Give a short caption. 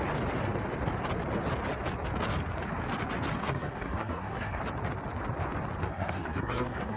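Wind buffeting the microphone over a motorboat's engine running steadily at speed, a constant rushing noise with no breaks.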